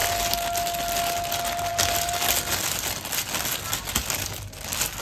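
Thin plastic bags worn as gloves crinkling and rustling as hands squeeze and shape grated cassava dough. A thin steady tone runs underneath and stops about two and a half seconds in.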